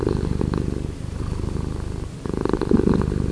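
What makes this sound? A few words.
cat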